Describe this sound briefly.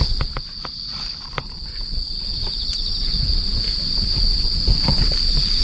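A steady, high-pitched insect chorus, like crickets singing, with the rustle of leaves and low knocks close by that come and go.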